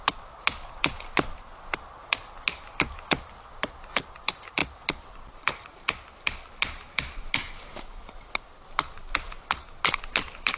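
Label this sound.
wood chopping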